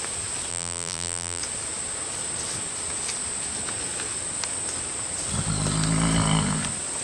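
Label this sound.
horse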